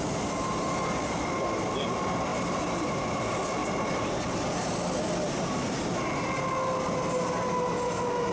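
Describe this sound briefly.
Hong Kong MTR M-Train electric multiple unit running in a tunnel: its traction equipment gives a loud whine of several tones falling steadily in pitch as the train slows, over a steady rumble of wheels on track. The whine is strong and long-lasting.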